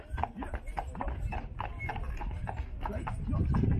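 Horse hooves clip-clopping at a walk on an asphalt road, an irregular run of hoof strikes from a pair of draught horses pulling a covered wagon.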